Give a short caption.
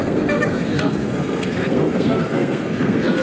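Wind buffeting the microphone of a rider moving along on a bicycle, a loud, gusty rumble that rises and falls throughout.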